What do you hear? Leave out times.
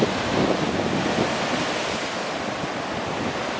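Ocean surf breaking and washing against rocks below a cliff.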